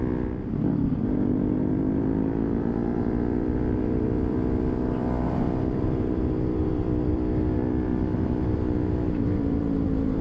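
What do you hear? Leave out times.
Bajaj Pulsar NS200's single-cylinder engine under way, its note rising and falling several times with the throttle, over a haze of wind and road noise.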